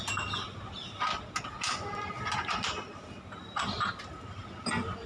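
Irregular metallic clicks and taps of a hand tool on a spray paint gun's air-hose fitting as it is tightened to stop a small air leak.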